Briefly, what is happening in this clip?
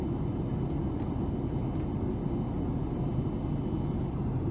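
Steady, loud cabin noise of an Airbus A320neo in flight, heard from a window seat beside its Pratt & Whitney geared turbofan: a deep, even rush of engine and airflow.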